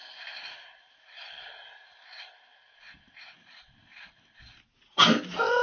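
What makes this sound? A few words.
human voice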